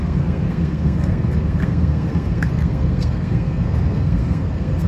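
Steady low rumble of background noise, with a few faint clicks as a red plastic cap is threaded by hand onto a stainless steel gas-sensor housing.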